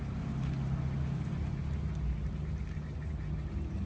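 Steady low mechanical hum, with faint crinkling of the plastic fish bags being handled.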